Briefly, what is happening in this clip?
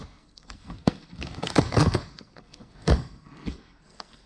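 Cardboard shipping box being opened by hand: packing tape tearing and cardboard flaps crinkling and scraping.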